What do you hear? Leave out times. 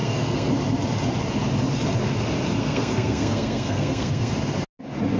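Steady running noise of a moving passenger train heard from inside a carriage: wheels on the rails and the car in motion.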